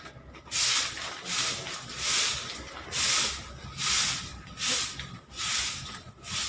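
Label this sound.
swishing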